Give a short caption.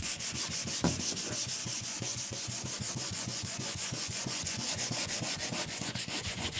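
800-grit sandpaper wet-sanding by hand over the peeling clear coat of a truck fender: a steady run of quick back-and-forth rasping strokes on the wet paint.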